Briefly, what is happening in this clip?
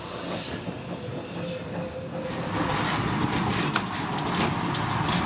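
Electric tram running on street track.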